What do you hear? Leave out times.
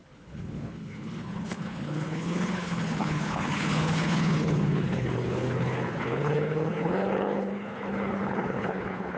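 Mercedes-Benz C63 AMG 6.2-litre V8 revved hard while standing.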